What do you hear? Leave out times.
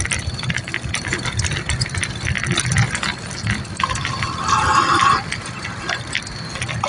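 Small wheels rolling over a concrete sidewalk, with a steady clatter of rattling and jingling and irregular low bumps as the frame jolts along.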